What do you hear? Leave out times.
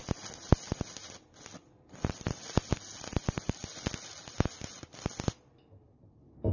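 Stick-welding arc from a Selco Genesis 140 inverter welder.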